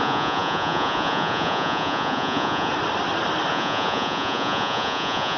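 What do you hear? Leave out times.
Small modified pulling tractor's engine at full throttle as it drags a weight-transfer sled down the track: loud, steady, harsh engine noise with no clear pitch, continuing until the sled reaches the far end.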